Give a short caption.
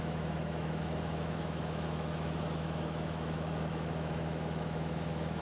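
Van's RV-8 light aircraft's piston engine and propeller droning steadily in flight.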